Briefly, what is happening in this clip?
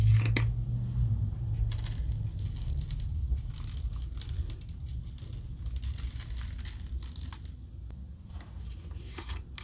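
A bottle of bagel sesame seasoning being shaken over a plate of food, rattling in short bursts as seeds scatter onto the food. A steady low hum runs underneath.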